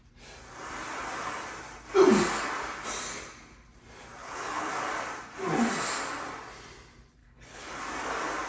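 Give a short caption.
Heavy, effortful breathing of a man pressing a Smith machine bar overhead.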